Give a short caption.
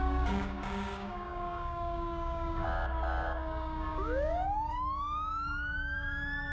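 Several emergency-vehicle sirens sounding at once: overlapping wails that sweep up and slowly fall.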